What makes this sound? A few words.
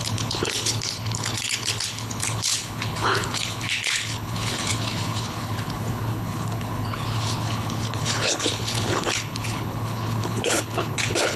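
prawn shell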